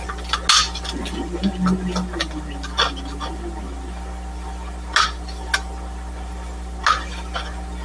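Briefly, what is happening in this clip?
Scattered knocks and clicks of plastic resin cups and silicone molds being handled on a work table, over a steady low hum.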